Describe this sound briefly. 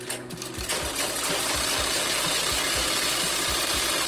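Sewing machine stitching a seam in cotton fabric: a few slow needle clicks as it starts.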